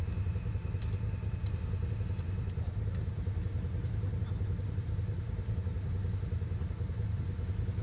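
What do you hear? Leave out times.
A quad (ATV) engine idling steadily close by, a constant low hum with no revving.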